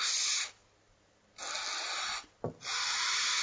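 Aerosol lubricant can hissing in three spray bursts, the last the longest, spraying into a Mikuni diaphragm carburetor to wet the needle and seat before a pop-off pressure test. A short sharp click between the second and third bursts.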